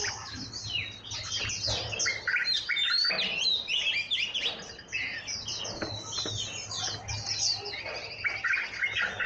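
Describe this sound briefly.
Several songbirds chirping and singing over one another in a dense chorus of quick, high calls, with a brief lull a little past the three-quarter mark.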